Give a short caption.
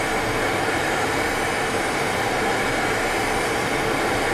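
Hot air rework station blowing steadily, reflowing the solder to seat a new memory chip on the graphics card.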